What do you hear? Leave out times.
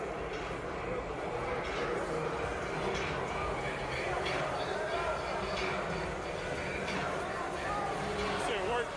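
Indistinct voices of players and staff in a large indoor practice hall, over a steady low rumble of the building's ambience.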